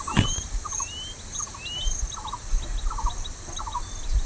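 Birds calling in the background: a short rising chirp repeated about once a second and small groups of quick stuttering lower notes, over a faint steady chirring of insects.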